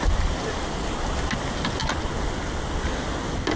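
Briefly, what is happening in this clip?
Whitewater rapids rushing as a steady, full roar of water.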